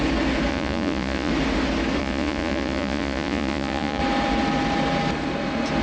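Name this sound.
CNC machine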